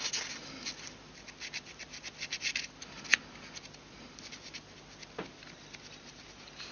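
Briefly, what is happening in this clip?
Hand sanding of an Orlik 153 petrol lighter's metal parts with a grey abrasive stick: runs of quick, scratchy rubbing strokes broken by short pauses, with a few sharp clicks.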